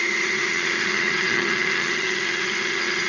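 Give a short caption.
Work Sharp Ken Onion Elite belt sharpener running steadily with an even motor whine, while a kitchen knife is drawn through its guide against the coarse abrasive belt in sharpening passes.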